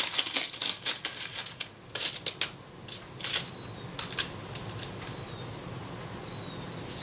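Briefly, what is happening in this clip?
Small metal camera parts and screws rattling and clinking in clear plastic parts trays as they are sorted through. It comes in long runs of quick clicks.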